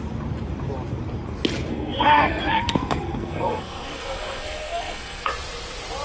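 Sharp crack of a baseball impact about one and a half seconds in, the loudest sound, followed by a short shout and two quick knocks, then a fainter knock near the end, over steady background noise.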